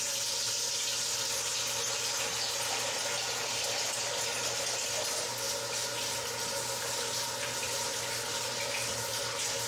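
Kitchen faucet running steadily into the sink, with a faint steady hum underneath.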